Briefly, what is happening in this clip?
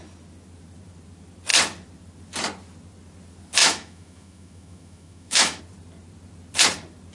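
Manual typewriter typed slowly with two fingers, heard from about four metres away.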